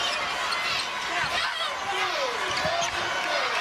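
A basketball dribbled on a hardwood court, with sneakers squeaking as players cut and set screens, over the steady noise of a large arena crowd.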